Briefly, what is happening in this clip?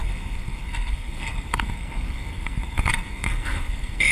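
Mostly quiet trail sound with a few scattered clicks and knocks.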